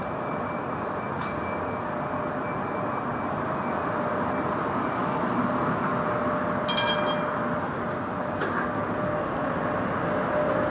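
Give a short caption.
A Sheffield Supertram tram running along the street tracks.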